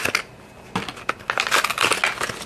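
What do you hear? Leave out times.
Plastic blister and cardboard card of a Hot Wheels package crinkling and tearing as it is pulled open by hand.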